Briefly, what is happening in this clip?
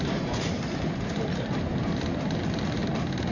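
A railway carriage running along the track, heard from inside the coach: a steady rumble with scattered sharp clicks of the wheels.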